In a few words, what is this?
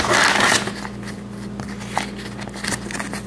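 paper and plastic packaging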